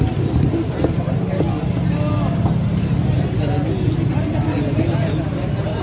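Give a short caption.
A large knife chopping and slicing fish on a wooden chopping block, with sharp knocks at irregular intervals as the blade hits the wood. Behind it is the chatter of a busy market crowd and a steady low rumble.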